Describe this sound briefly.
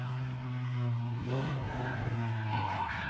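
Drift car's engine revving hard through slides.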